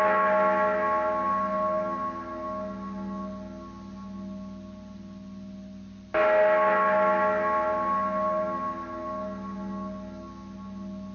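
A deep bell struck twice, about six and a half seconds apart, each stroke ringing on with a slowly pulsing low hum and fading away.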